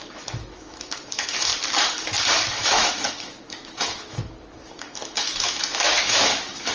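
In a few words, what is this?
card pack wrapper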